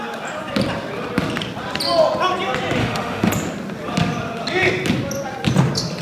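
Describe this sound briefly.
A basketball dribbled on a hardwood gym floor, sharp bounces coming at irregular intervals, with players' voices calling out, echoing in a large gymnasium.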